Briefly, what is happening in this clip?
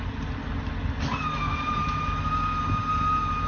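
Porsche 928's V8 engine idling, a steady low rumble, as the car creeps up a loading ramp.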